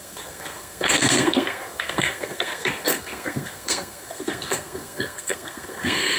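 A child chewing a crunchy snack close to the microphone: irregular crunching clicks and crackles, loudest in a short burst about a second in.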